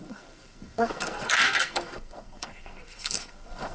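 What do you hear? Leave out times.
Refuelling motorcycles from drums: sharp metallic clinks and knocks of fuel caps and cans being handled.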